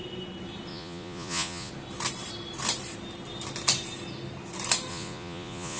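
A kitchen knife chopping an onion on a stainless-steel plate: six sharp taps of the blade against the steel, about one a second.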